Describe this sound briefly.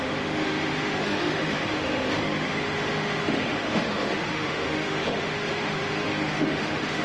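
Wood-Mizer LT70 Super Wide portable sawmill running: a steady machine drone with several held tones.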